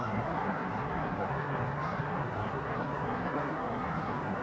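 Jet engines of a Boeing 777 airliner flying past, a steady wash of noise with a low hum underneath that does not change.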